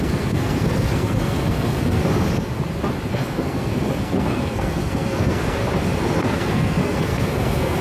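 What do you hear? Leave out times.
Narrow-gauge steam train running, heard from one of its coaches: a steady rumble and clatter of the wheels on the rails.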